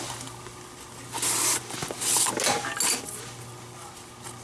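Leather lace being drawn through the lacing holes of a Kubota Slugger infielder's glove during a web relace: two short rasping swishes, about a second and a half and two seconds in, with a few light clicks.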